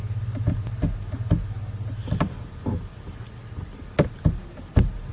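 Light computer-mouse clicks and scroll-wheel knocks, about eight irregular taps, over a steady low hum.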